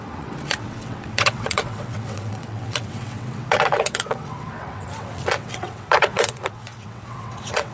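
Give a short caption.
Metallic clicking and clinking of a ratchet and 10 mm socket snugging down the fasteners of a plastic engine cover, in short irregular runs of clicks.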